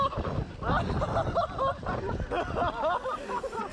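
Several riders' voices calling out over a low wind rumble on the microphone. The rumble drops away about three seconds in.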